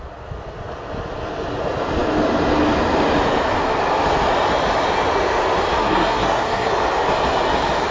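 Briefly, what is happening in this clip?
Electric-locomotive-hauled passenger train passing close by.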